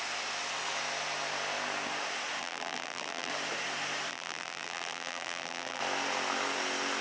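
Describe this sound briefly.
Steam locomotive standing with steam blowing off in a loud, steady hiss.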